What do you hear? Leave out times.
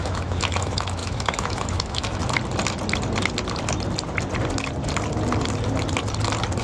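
Steady rain, water dripping and splashing off a roof edge, heard as a dense, even crackle of many small drops.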